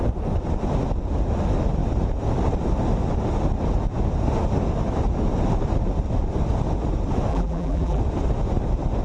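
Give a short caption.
Steady wind rush on the microphone of a camera mounted on a vehicle moving at highway speed, with road and engine noise beneath.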